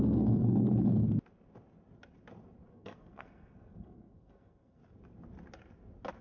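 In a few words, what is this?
skateboard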